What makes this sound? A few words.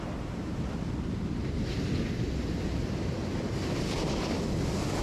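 ocean surf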